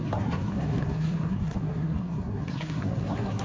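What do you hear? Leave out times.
Harbour tour boat underway: its engine hums steadily while water splashes and rushes along the hull.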